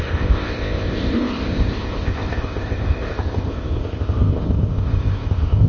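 Motorcycle engine running while riding down a dirt track, with steady low wind rumble on the phone's microphone.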